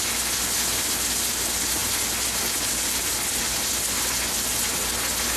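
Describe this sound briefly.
An egg, tomato and olive omelette sizzling steadily in a frying pan: a fine crackle over a hiss, with a low hum underneath.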